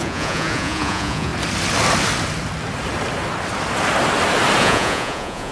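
Sea waves breaking and washing up a sandy beach, one surge about two seconds in and a second, longer one around four to five seconds in.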